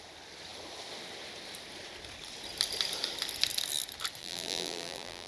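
Fishing reel clicking and rattling as a hooked fish is played: faint wash at first, then a burst of irregular clicks from about two and a half seconds in, with a couple of single clicks later.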